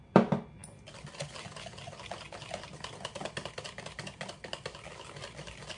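A wire whisk beating a runny soap mixture in a plastic bowl: a fast, irregular run of light clicks and sloshing. A sharp clink sounds twice about half a second in, before the whisking starts.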